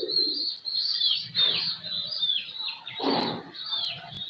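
Birds chirping: a run of high, short chirps that fall in pitch, several a second, with a few low pigeon coos under them, one louder about three and a half seconds in.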